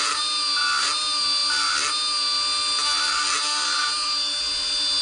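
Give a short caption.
Snap-on 7.2-volt brushless battery die grinder running with a steady high whine, its carbide burr cutting in repeated short bursts against the cast-iron A-series cylinder head as it rounds off the sharp combustion-chamber edge.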